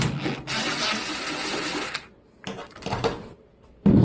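DeWalt cordless drill running for about two seconds, backing a screw out of a microwave's steel mounting plate, followed by a few shorter sounds and a loud short burst near the end.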